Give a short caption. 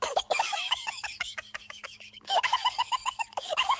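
High-pitched laughter in quick repeated bursts, breaking off briefly a few times.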